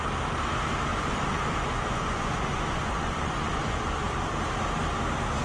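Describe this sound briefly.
Diesel train engines idling at a station platform: a steady, loud, even engine rumble with a low hum.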